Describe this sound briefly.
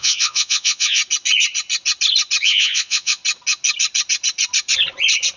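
A flock of budgerigars chattering: a dense, continuous stream of fast chirps and warbles.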